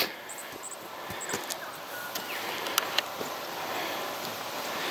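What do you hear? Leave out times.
Footsteps on loose dirt and blasted rock.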